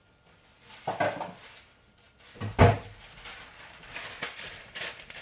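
Wax paper being handled and rustled, with a sharp knock about two and a half seconds in, then steady crinkling that grows louder near the end.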